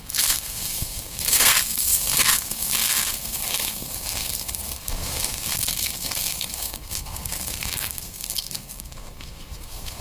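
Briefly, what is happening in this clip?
Dry soap crumbs and shavings crunching and rustling in a string of gritty bursts as hands scoop, squeeze and drop them.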